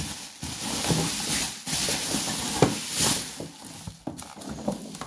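Bubble wrap and plastic packaging rustling and crinkling as they are pulled off by hand, busiest over the first three seconds or so, with a sharp click about three seconds in, then quieter handling of the plastic box.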